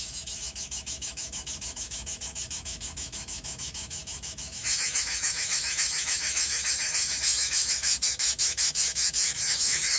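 Sandpaper rubbed by hand over a steel axe head, sanding back the surface after the bluing liquid, in quick back-and-forth strokes several times a second. It gets louder about five seconds in.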